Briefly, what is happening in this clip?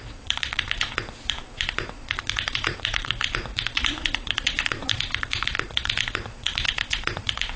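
Continuous fast typing on a Mode Eighty mechanical keyboard: a dense, quiet stream of key clacks with brief pauses. The keyboard has lubed and filmed Durock POM switches with PE switch pads under EPBT PBT keycaps, on an FR4 plate in a stack mount.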